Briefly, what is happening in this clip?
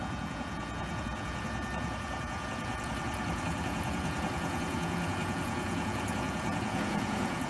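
A twist drill running in a machine spindle and cutting dry into a metal block, with a steady motor and drive hum under the rough grinding of the cut.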